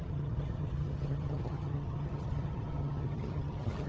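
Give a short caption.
Steady low rumble of a semi truck driving at road speed, engine and tyre noise heard from inside the cab.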